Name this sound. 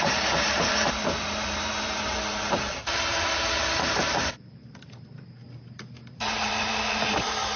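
power drill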